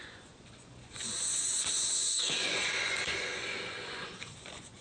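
A long exhaled sigh that starts suddenly about a second in and tails off over about three seconds, with a few faint clicks.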